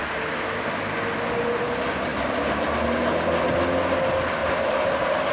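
Tram passing on a curve through a street junction: steady running noise, louder about halfway through, with a held tone that rises slowly in pitch.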